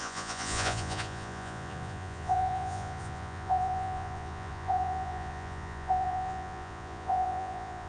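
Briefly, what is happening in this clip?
Keys jangling and clicking into a 2009 Chevrolet Impala's ignition.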